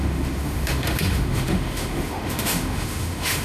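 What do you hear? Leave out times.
A run of sharp knocks and clacks as the door of a snake enclosure is handled and slid.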